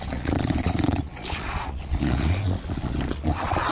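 English bulldog snorting and snuffling as it breathes, a quick run of rough, rumbling breaths. This is the noisy breathing typical of a short-nosed (brachycephalic) breed.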